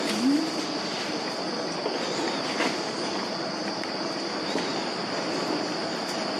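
Steady high-pitched insect drone, with a few faint clicks.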